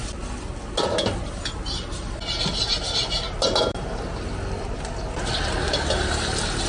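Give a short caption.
A steel ladle clanking and scraping in a wok over the steady roar of a gas burner, with hot oil and egg sizzling.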